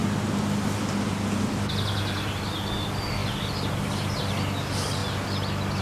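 Small birds chirping in quick, short, repeated notes, starting about one and a half seconds in, over a steady low hum.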